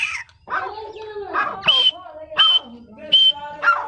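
Grey francolins calling: a few varied calls, then a run of short, shrill calls repeated evenly about every two-thirds of a second.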